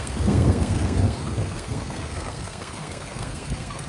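Heavy rain pouring down in a thunderstorm, with a low rumble of thunder in the first second and a half.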